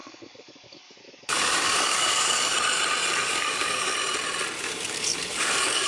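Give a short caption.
Shopsmith belt sander running while a steel round-nose scraper is ground against the abrasive belt in the sharpening guide: a loud, steady grinding with a motor hum underneath.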